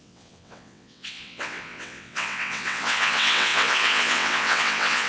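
Audience applause in a hall at the end of a gymnastics floor routine. A few single claps come about a second in. The full applause breaks out about two seconds in and grows louder.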